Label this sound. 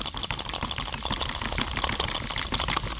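concrete mixer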